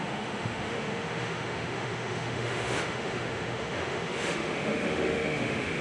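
Workshop ambience: a steady hiss of machinery and ventilation noise, with a low hum in the first half and two brief swishes about three and four and a half seconds in.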